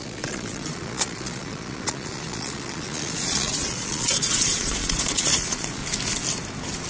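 Knife cutting through a foil-baked fish, with light crackling and sharp clicks and taps against the wooden board, a few louder ones about midway and near the end, over steady low background noise.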